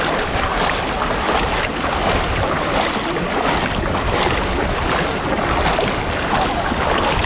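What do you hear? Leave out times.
Shallow seawater lapping and splashing close to the microphone, a steady wash broken by many small irregular splashes, with wind buffeting the microphone.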